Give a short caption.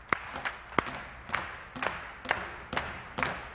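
Rubber balls on strings bounced in rhythm as a percussion routine.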